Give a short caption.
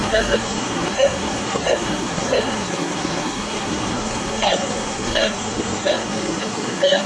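A river rushing steadily.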